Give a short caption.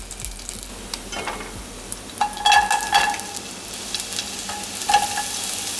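Garlic and oil sizzling in a ceramic-coated pot.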